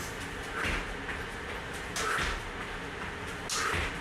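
Tuck jumps on rubber gym floor mats: a landing thud about every second and a half, three times.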